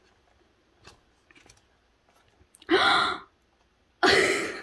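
A woman's short voiced sound about three seconds in, then a louder breathy gasp just after four seconds that fades away, over a few faint ticks of photobook pages being handled.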